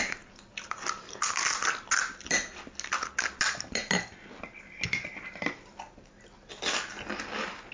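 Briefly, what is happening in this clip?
Metal spoons clinking and scraping against bowls and plates as fuchka shells are filled: scattered sharp clinks.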